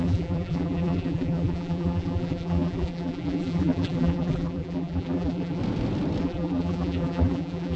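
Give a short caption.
Rain on a moving car, heard from inside the cabin, with tyres hissing on the wet road: a steady, dense rumble and patter.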